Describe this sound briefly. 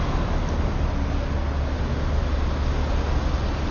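Street traffic: a steady low rumble of cars.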